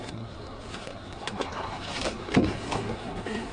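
Hand-held scrub brush rubbing over the painted steel door panel of a Chevrolet Silverado 2500HD pickup, in irregular strokes, the loudest about two and a half seconds in.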